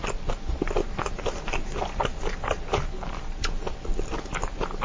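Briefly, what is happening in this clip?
Close-miked crunchy chewing of a mouthful of bibimbap and kimchi: many quick crisp crunches and mouth clicks.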